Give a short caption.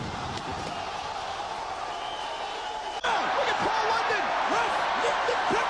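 Wrestling arena crowd cheering and shouting.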